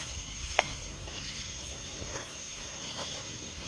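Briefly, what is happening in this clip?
A steady chorus of night insects making a shrill, high drone.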